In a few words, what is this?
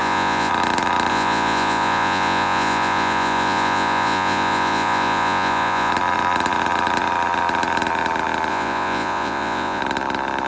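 chainsaw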